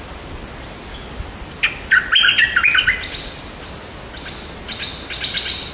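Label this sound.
bulbul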